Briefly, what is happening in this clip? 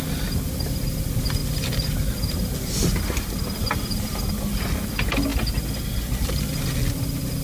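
Off-road vehicle's engine running at low speed, heard from inside the cab while it crawls over a rough dirt trail, with scattered knocks and rattles from the body over bumps. A faint steady high tone sits over it throughout.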